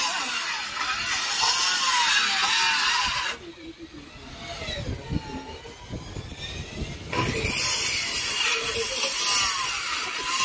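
Handheld electric power tool working a timber plank, its motor pitch wavering as it bites into the wood. About three and a half seconds in it drops away to a falling whine as the motor winds down, then it runs loud again from about seven and a half seconds in until near the end.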